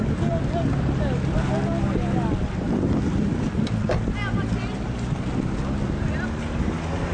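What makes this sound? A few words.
engine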